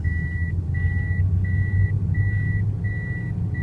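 Car's reverse warning beeper sounding a steady high beep about three times every two seconds, over the low rumble of the engine and tyres as the car drives backwards down the road.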